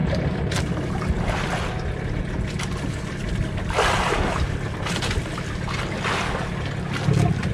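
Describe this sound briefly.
Wind blowing across the microphone and sea waves washing around a small fishing boat.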